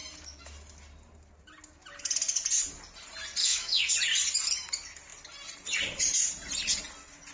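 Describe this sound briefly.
A group of budgerigars chattering in a cage.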